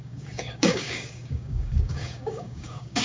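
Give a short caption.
Brief scattered giggles and breaths from children, with a few sudden deep bumps.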